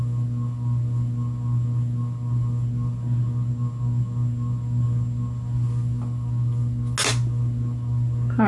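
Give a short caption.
A steady low electrical hum. A few sharp clicks break through it.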